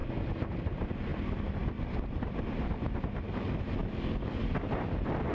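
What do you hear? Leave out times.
Motorcycle engine running hard on a fast ride, its note climbing and dropping several times, under a heavy rush of wind over the microphone of the moving bike.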